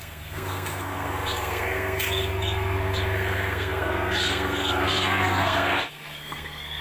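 Birds chirping over a steady droning hum. A louder machine-like drone with an even pitch swells in about half a second in and cuts off suddenly shortly before the end.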